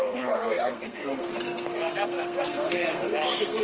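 Ground crew talking indistinctly on the flight line, with a steady hum that comes in about one and a half seconds in.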